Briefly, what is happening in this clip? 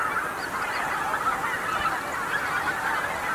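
A huge flock of greater white-fronted geese calling in flight: a dense, unbroken chorus of many overlapping calls.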